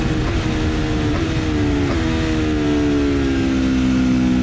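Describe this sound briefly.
Aprilia RSV4 RF V4 engine heard from onboard at racing speed, with wind rush.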